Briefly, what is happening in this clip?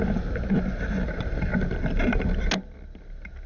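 Suzuki RV125 VanVan's single-cylinder four-stroke engine idling.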